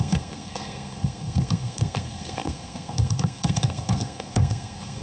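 Typing on a computer keyboard: a run of irregular key clicks, with one louder click near the end.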